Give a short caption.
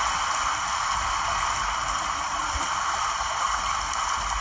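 Steady hiss of small waves in shallow sea water, heard tinny through a camera's small playback speaker.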